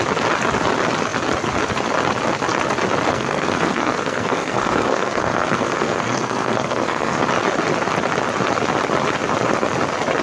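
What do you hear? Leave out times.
Steady rain falling: an even, unbroken hiss of countless drops.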